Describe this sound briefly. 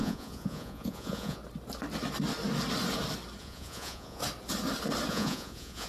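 Dooney & Bourke leather tote being lifted and turned by hand: soft rustling of the leather with scattered short clicks and knocks.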